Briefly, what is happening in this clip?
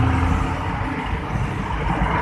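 Heavy container trucks passing close by, diesel engines giving a low rumble with tyre noise.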